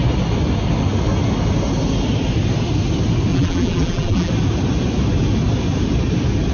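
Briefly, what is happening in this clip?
Steady jet airliner cabin noise: the drone of the engines and rushing air heard from inside the passenger cabin, even and unbroken, with most of its weight in the low range.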